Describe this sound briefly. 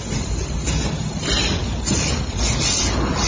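Hands rubbing and working through wet, curly hair, a quick irregular run of soft brushing strokes.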